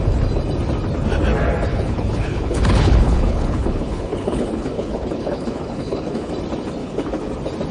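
Low, steady rumble of a train running on the rails, with a sudden boom about two and a half seconds in; the rumble then slowly fades.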